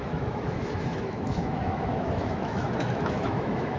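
A few faint, short scrapes of a concave steel striker tooling fresh mortar joints in brick, over a steady low background rumble.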